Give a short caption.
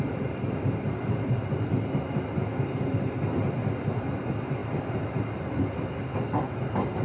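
Passenger train running at speed, heard from inside a carriage: a steady rumble of wheels on the rails and the moving coach.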